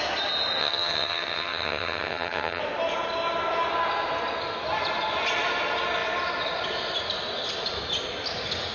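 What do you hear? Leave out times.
Basketball bouncing on a hardwood gym floor during play, under steady background chatter from players and spectators, echoing in a large hall.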